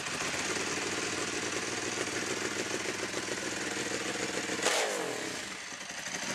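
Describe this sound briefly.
2005 Ducati 999's L-twin engine through open GPR Deeptone mufflers, idling and blipped to high revs, each rev falling back to idle. Four single blips are spread through.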